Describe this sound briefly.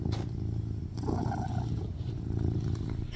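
Domestic cat purring loudly while being stroked.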